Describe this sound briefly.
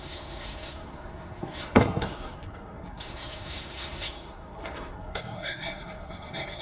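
Hand file rasping along a chainsaw chain's cutters while it is sharpened, in repeated scraping strokes.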